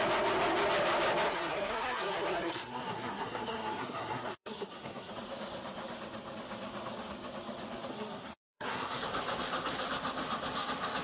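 Cab sounds of the wood-fired narrow-gauge steam locomotive Eureka & Palisade No. 4: a loud steady rush with a held tone as the firebox is open, changing about three seconds in to the quieter, evenly pulsing sound of the locomotive running along the track. There are two brief dropouts, and the louder toned sound comes back near the end.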